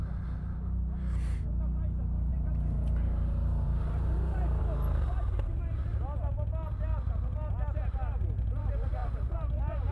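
CFMoto 1000 ATV's V-twin engine running under load as it climbs a steep gully, its low note shifting about halfway through.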